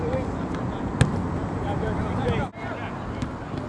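Steady outdoor background hiss with faint, distant voices, and a single sharp knock about a second in. The sound drops out for an instant late on.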